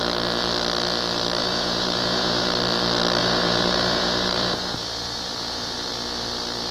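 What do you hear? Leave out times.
Steady electrical mains hum with buzz and hiss, and no other sound.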